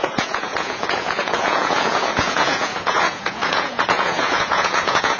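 Sustained heavy gunfire: many guns firing rapid, overlapping shots in a dense crackle that never lets up.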